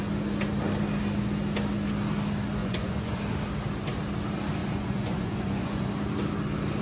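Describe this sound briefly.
BOBST SPanthera 106 LE flatbed die-cutter running.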